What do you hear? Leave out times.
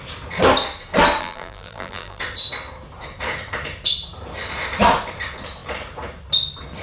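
Boxing gloves punching a hanging heavy bag.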